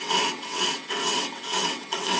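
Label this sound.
wood lathe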